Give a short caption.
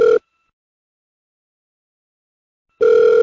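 Telephone ringback tone of an outgoing call waiting to be answered.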